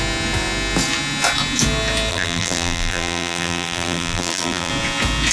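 Eibos Eurus 5 V USB filament vacuum pump running steadily with a thin electric whine as it draws the air out of a filament storage bag.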